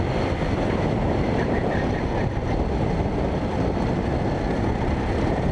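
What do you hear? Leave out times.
Racing kart engine running hard under an onboard microphone, its revs rising and falling through the corners over a dense, steady rumble.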